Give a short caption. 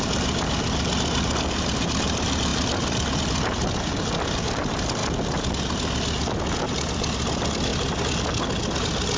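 A B-25 Mitchell bomber's Wright R-2600 radial engine runs steadily during warm-up on the ground, with its propeller turning. The sound is a loud, even drone that holds constant throughout.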